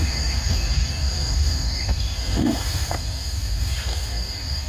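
Steady high-pitched drone of an insect chorus, with a low rumble underneath and a brief low sound about two and a half seconds in.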